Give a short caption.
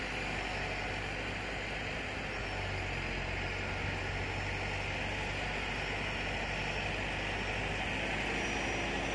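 Tractor diesel engine running steadily while driving a rotary tiller through soil.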